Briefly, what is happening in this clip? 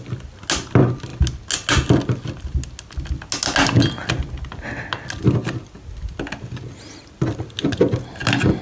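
Flat-head screwdriver prying at a hard plastic BottleLox security cap on a bottle neck: irregular sharp clicks and knocks of the metal blade on the plastic, coming in short clusters with pauses between.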